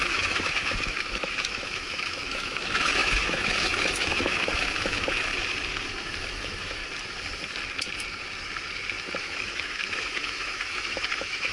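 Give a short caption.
Mountain bike descending a steep, rough dirt trail: tyres crunching over dirt and rock with a constant rattle and knocking from the bike.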